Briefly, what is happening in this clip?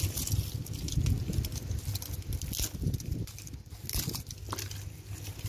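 Dry twigs and thin branches being handled and pushed in under a cast-iron griddle: rustling and scraping of sticks on dry ground, with three sharp cracks of wood.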